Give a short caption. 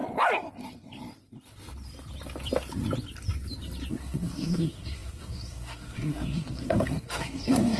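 Several dogs and puppies eating from one metal bowl, with a continuous low rough noise of eating and jostling.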